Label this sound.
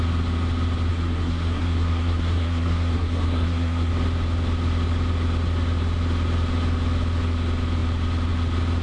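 aircraft engine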